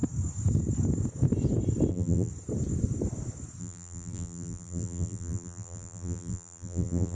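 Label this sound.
crickets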